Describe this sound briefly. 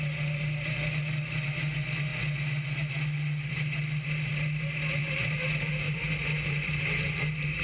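BriSCA F1 stock car's V8 engine running, heard from on board the car, a loud steady drone that stays at much the same revs throughout.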